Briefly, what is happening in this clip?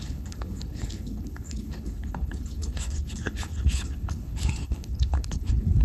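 White kitten lapping milk and eating churu treat from a shallow metal bowl: a fast run of small wet clicks from tongue and chewing, with short hissy huffs of breath through the nose between them.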